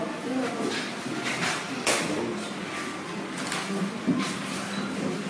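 Indistinct voices in a room, not clear enough to make out, broken by a few short sharp knocks, the loudest about two seconds in and a smaller one about three and a half seconds in.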